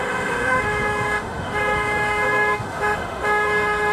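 Miniature ridable train locomotive sounding its multi-tone horn in four blasts: two long, a short one, then a final long one, over the low rumble of the train running.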